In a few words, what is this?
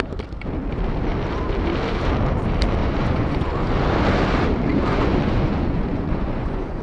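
wind noise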